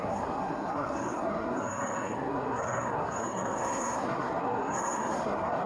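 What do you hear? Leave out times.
Class 66-hauled freight train of empty box wagons rolling round a curve, wheels squealing in short, high-pitched bursts again and again over a steady rumble.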